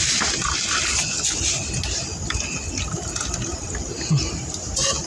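Water poured from a small pot into a plastic cup, a soft trickle at the start. Then faint clicks and light knocks as the pot and cups are handled, with one sharp click near the end.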